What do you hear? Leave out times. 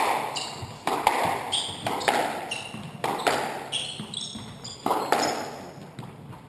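Squash rally.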